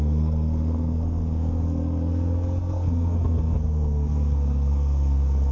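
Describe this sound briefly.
Mazda Miata's four-cylinder engine running at a steady low speed, loud.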